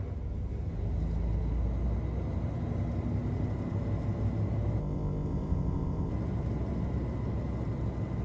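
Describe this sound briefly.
Semi-truck engine running at low speed under a heavy load, heard from inside the cab as a steady low drone, with a faint steady high whine over it.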